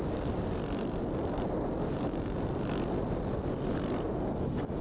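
Heavy wind rush buffeting the microphone, mixed with a supermoto motorcycle's engine running steadily in fourth gear at road speed.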